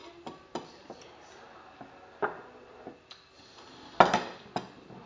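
Plates and a spoon clinking and knocking on the table as food is picked up by hand and a plate is moved, a scatter of short clatters with the loudest about four seconds in.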